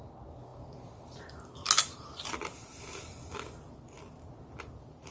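A crisp bite into a Power Crunch wafer protein bar about two seconds in, then a few fainter crunches as it is chewed.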